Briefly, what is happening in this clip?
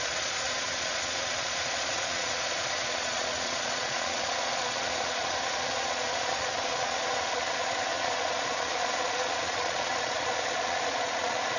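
Immersion blender running continuously in a stainless steel beaker, emulsifying cream and oil into an eggless mayonnaise.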